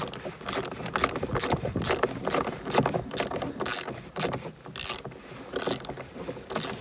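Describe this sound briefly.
Hand ratchet clicking in short, irregular runs as the nuts holding the engine cover are undone, mixed with tool rattles and a few louder knocks from handling the cover.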